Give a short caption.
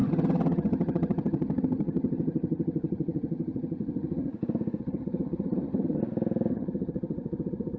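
CFMoto 300SS sport bike's single-cylinder engine, fitted with an aftermarket exhaust, riding past.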